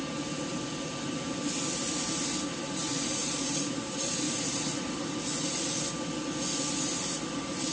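Airbrush spraying thinned acrylic paint in short hissing passes, about one a second, starting about two seconds in. Under it, the steady hum of a spray booth's exhaust fan.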